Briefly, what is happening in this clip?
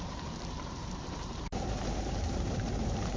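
Heavy rain pouring onto a road and stony ground, with low rolls of thunder swelling and fading several times.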